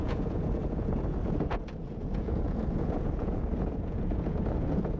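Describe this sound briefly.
Gravity luge cart rolling fast down an asphalt track: a steady rumble of the wheels on the tarmac, mixed with wind on the microphone.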